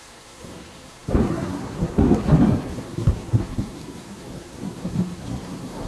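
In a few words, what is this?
thunderstorm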